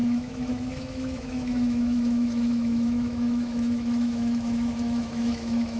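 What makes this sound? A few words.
machine hum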